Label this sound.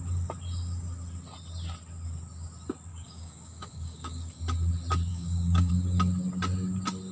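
woodworking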